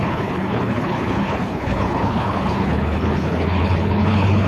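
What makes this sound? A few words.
engine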